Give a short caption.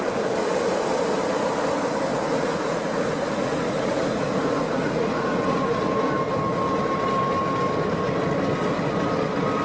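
Lockheed Super Constellation's four Wright R-3350 radial piston engines running steadily at taxi power, a dense propeller drone.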